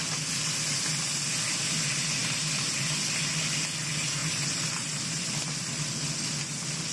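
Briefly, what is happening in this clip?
Pieces of scabbard fish sizzling steadily in shallow oil in a wok, over a steady low hum.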